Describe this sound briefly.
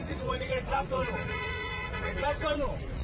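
A vehicle horn honking in three long, steady blasts.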